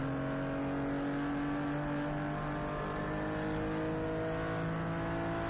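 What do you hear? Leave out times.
Porsche GT4 Clubsport MR's naturally aspirated 3.8-litre flat-six heard from inside the cabin under full throttle.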